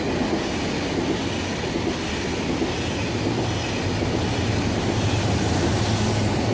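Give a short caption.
Locomotive-hauled passenger train pulling into a station: the locomotive passes with a heavy low rumble.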